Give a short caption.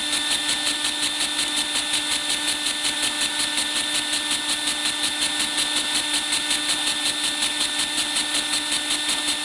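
Vacuum cleaner drawing air through a LEGO single-cylinder round-piston pushrod vacuum engine, which runs steadily with a fast, even pulsing over the vacuum's constant whine. The engine runs pretty decently.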